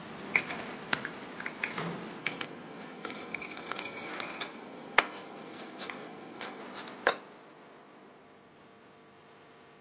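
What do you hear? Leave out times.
Chopsticks clinking and scraping against a ceramic bowl while tossing small fried potatoes in seasoning.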